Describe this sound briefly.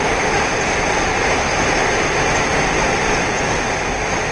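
Steady, even hiss of background noise with a faint, high, steady whine above it.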